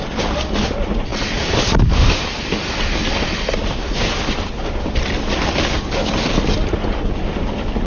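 Mountain bike ridden along an overgrown dirt singletrack: steady wind rumble on the microphone with the hiss of tyres and brushing vegetation, and one loud thump about one and a half seconds in as the bike jolts.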